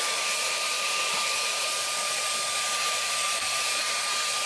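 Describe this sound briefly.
Baseus A3 cordless car vacuum running in blower mode: a steady high motor whine over a loud rush of air.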